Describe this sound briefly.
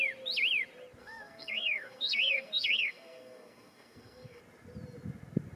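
Pyrrhuloxia singing.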